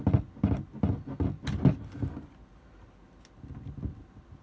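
Clicks and knocks of hard plastic as a sealed lead-acid battery pack is handled and one cell is levered away from its plastic connector block to reach the terminals. The knocks come several a second for the first two seconds, then give way to softer handling.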